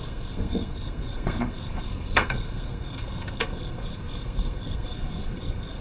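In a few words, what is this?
cricket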